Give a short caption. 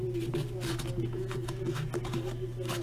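Hands handling a cardboard trading-card box and the pack of hockey cards inside it: light rustling and tapping.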